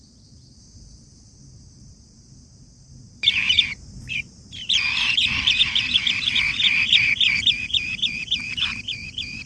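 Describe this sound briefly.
Asian green bee-eater nestlings calling in the nest.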